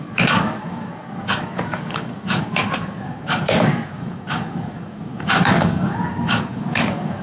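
Computer keyboard keystrokes: a dozen or so irregular, separate taps, the loudest about three seconds in.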